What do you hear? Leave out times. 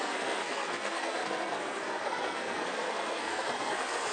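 A short BNSF freight train's cars rolling past at speed: a steady noise of steel wheels running on the rails.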